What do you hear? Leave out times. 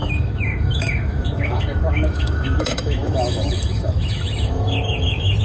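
Small birds chirping over and over.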